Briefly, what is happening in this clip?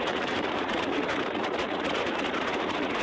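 Twin supercharged engines of a Sea-Doo Speedster 200 jet boat running flat out at about 60 mph. Wind rushes over the phone's microphone in one loud, unbroken noise.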